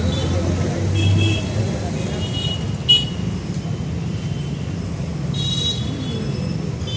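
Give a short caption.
Roadside traffic.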